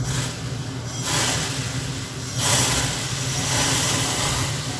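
Boiling water hissing and sizzling as toasted millet grains are poured into it little by little. The hiss swells twice and is loudest near the middle.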